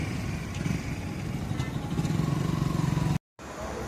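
Motorcycle engine running close by with road noise, growing louder for about a second before the sound cuts out abruptly for a moment and resumes as general traffic noise.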